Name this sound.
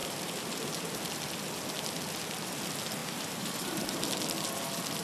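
rain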